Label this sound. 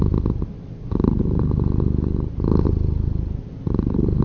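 cat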